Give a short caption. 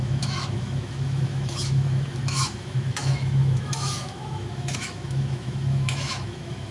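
Metal tongs clacking and scraping against a non-stick frying pan as mushrooms, baby corn and corn kernels are turned, over a light sizzle of frying. A steady low hum runs underneath.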